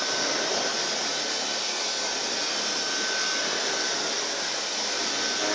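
Dyson DC44 Animal cordless stick vacuum running steadily while a small tool on its wand is worked over a fabric settee. It makes an even rush of air with a thin, steady high whine over it.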